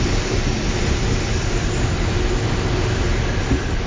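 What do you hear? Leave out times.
ASK 13 glider on a winch launch.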